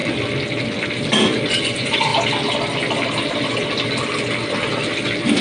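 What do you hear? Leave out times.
Water splashing into a pan of stewed eggplant in tomato sauce in two short pours.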